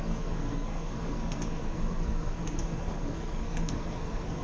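Computer mouse clicking a few times, roughly once a second, over a steady low hum and hiss.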